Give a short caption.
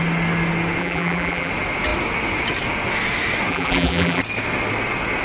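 Automatic metal cutting and chamfering machine running: a steady high whine over machine noise.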